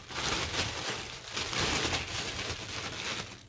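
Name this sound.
tissue paper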